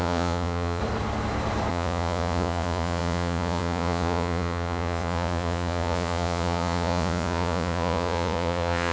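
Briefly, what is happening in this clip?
Massey Ferguson tractor engines running steadily at the silo, driving the forage blower and the wagon unloader that fill it with chopped hay.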